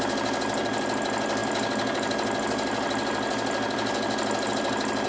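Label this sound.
sewing machine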